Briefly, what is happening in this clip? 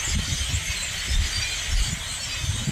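A huge flock of blackbirds calling all at once: a continuous din of high, squeaky chatter, with irregular low thumps underneath.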